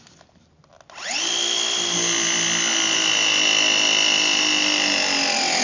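Battery-powered pipe press tool running as its jaw crimps a press fitting onto copper gas pipe, compressing the fitting's O-ring to make the joint solid. The motor whine starts about a second in and holds steady, its pitch sagging slowly as it works under load.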